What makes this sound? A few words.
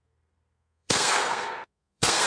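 pistol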